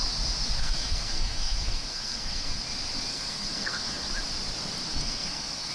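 Outdoor bush ambience: a steady high-pitched insect drone, with gusty wind rumbling on the microphone and a few faint bird chirps about three and a half seconds in.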